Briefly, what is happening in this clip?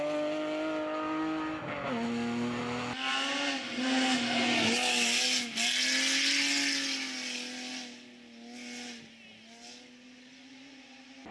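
Competition cars' engines running at high revs as they race past, one car after another, the pitch dipping at gear changes. Among them is a BMW E36 3 Series saloon.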